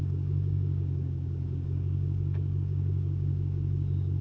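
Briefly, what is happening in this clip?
2008 Ford Mustang Roush 427R's supercharged V8 idling steadily through its twin exhausts.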